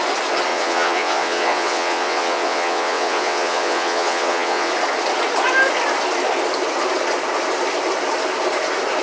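Steady rushing and bubbling of aquarium aeration and filters running in many tanks.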